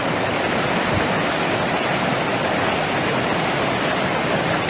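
Mountain stream rushing over boulders: a steady, even rush of water.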